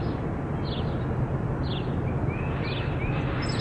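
Small birds chirping repeatedly in short calls over steady outdoor background noise with a low hum.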